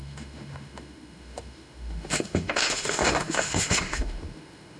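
Thin paper leaflet rustling and crinkling in the hands as it is unfolded and turned over, a cluster of crackles starting about two seconds in and lasting about two seconds.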